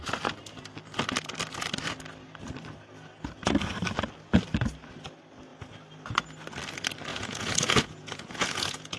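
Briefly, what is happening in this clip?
Clear plastic bags crinkling and rustling, with paper handled, as hands unpack a plastic model kit's parts runners.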